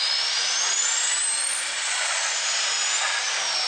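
Heavy super stock pulling tractor's turbocharged diesel engine at full throttle under load on the sled. A high turbo whine climbs in pitch for about two seconds, then falls back.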